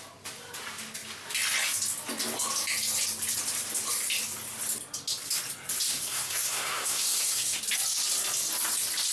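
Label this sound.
shower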